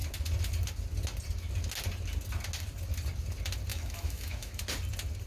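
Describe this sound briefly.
Wood fire burning: irregular crackles and pops from the logs over a low, steady rumble of the flames.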